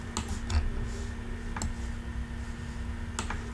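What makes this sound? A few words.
computer mouse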